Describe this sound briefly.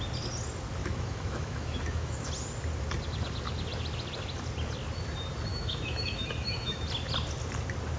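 Birds chirping, with a fast trill and scattered short calls, over a steady low hum.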